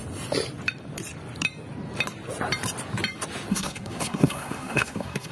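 A metal fork clinking and scraping against a plate in quick, irregular strokes as pancit noodles are shovelled up and slurped in a hurry.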